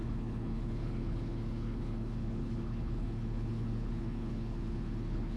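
Cabin drone of a Cessna 340A in flight: its two turbocharged six-cylinder piston engines and propellers running at a steady power setting, heard from inside the cockpit as an even, low hum.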